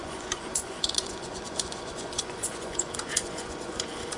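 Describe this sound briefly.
Irregular small metallic clicks and clinks of an Allen key working the driver screws and of the screws and speaker drivers being handled as they are lifted out of the cabinet, over a faint steady hum.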